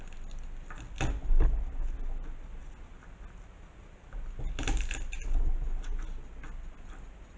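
Unpeeled garlic cloves crushed under the flat of a chef's knife on a cutting board: a few dull knocks and thuds, the loudest about one and a half seconds in, and another cluster of knife-and-board clatter about four and a half seconds in.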